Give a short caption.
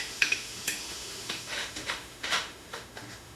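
A metal fork clinking and scraping on a glass plate, with glassware tapping a glass tabletop.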